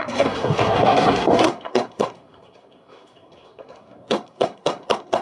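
Airsoft guns firing single shots as sharp cracks: two or three after a second or so of rustling movement, then, after a short quiet gap, a quick string of about six near the end, roughly four a second.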